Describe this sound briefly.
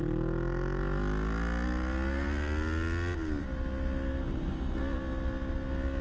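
Yamaha R3's parallel-twin engine through a full-system Leo Vince aftermarket exhaust, under way.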